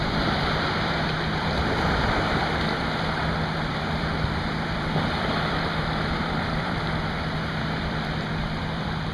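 Small waves washing in at the water's edge, a steady even hiss, with a constant low hum underneath.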